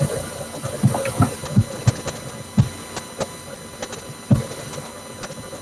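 Irregular soft thumps and taps, about a dozen over a few seconds, with two sharper knocks standing out, over a faint steady hum.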